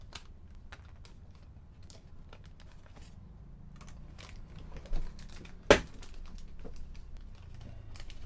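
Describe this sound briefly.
Thin clear plastic bag crinkling and crackling by hand as a rooted begonia plug is unwrapped from it, in irregular bursts.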